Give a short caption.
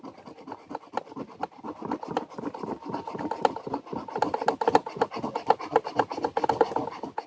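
Scratching the coating off a scratch-off lottery ticket: rapid scraping strokes in two long spells with a short pause between.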